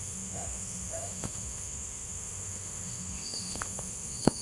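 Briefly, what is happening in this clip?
Steady high-pitched drone of insects such as crickets or cicadas. A few sharp clicks sound.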